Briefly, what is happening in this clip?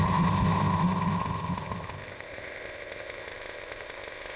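A boat motor running with a steady low hum.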